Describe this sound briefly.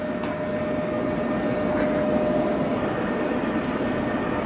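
Steady mechanical rumble.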